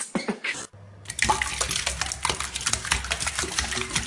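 A rhythmic, beatbox-like pattern of clicks and puffs stops just under a second in. After a short gap, a tap runs water onto hands being washed in a sink, a steady splashing hiss with small clicks through it.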